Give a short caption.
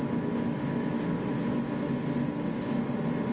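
Multi-burner gas forge running with a steady rushing noise and a few faint steady tones, heating a cutlass blade for hardening.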